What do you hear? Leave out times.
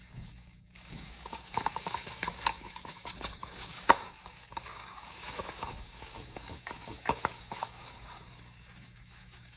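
Plastic glove and disposable plastic cup rustling and crinkling as the cup is tipped and tapped to empty the last of the glitter.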